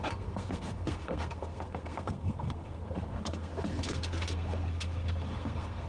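Scattered clicks, taps and scrapes from an inspection mirror and light being worked around the engine bay, with the sharpest taps about halfway through, over a steady low hum.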